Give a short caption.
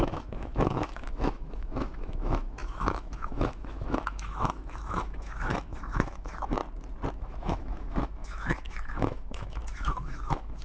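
Crunchy ice being bitten and chewed.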